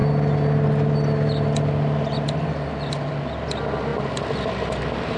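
Car engine running with a steady hum that fades away over the first three seconds or so, followed by a low background hum and a scattered run of light clicks.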